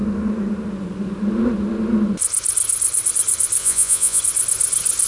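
A steady low hum for about the first two seconds, then a sudden change to insects chirping in a fast, even pulse of about ten high-pitched chirps a second.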